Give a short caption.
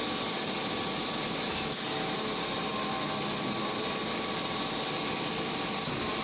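Matsuura H.Plus-405 horizontal machining center running through a pallet change: a steady machine hum with a few fixed tones, and several short hissing bursts spread through it.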